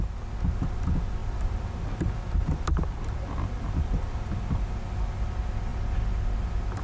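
Computer keyboard keystrokes: scattered sharp clicks, a few louder ones and a quicker cluster near the end, over a steady low hum.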